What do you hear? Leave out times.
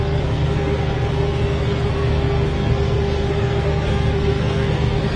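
Steady mechanical hum: a low drone with a faint constant tone over it, unchanging throughout.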